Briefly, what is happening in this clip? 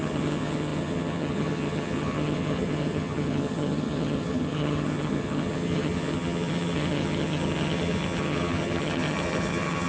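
Diesel engines of Kubota rice combine harvesters running steadily while cutting rice.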